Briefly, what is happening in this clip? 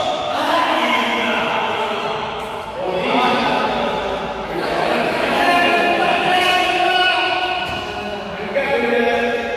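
Badminton rally.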